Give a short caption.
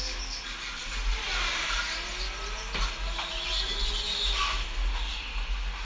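Onboard sound of an indoor go-kart at speed: its motor runs at a steady high pitch over a low rumble from the track.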